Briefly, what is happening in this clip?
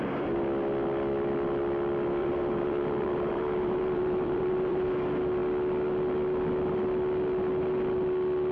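Honda Innova 125's single-cylinder four-stroke engine running at high revs, with the speedometer well up.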